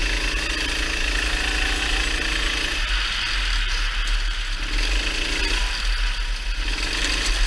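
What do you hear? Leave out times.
Kart engine heard from on board, running under load.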